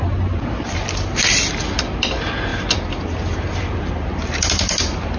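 A hand ratchet clicking as it turns a belt-tensioner mounting bolt. There are a couple of single clicks, then a quick run of about five clicks near the end.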